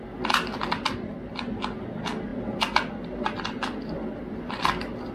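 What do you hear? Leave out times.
A 2x2 speed cube turned rapidly by hand: irregular flurries of sharp plastic clicks as the layers snap round, with brief pauses between bursts.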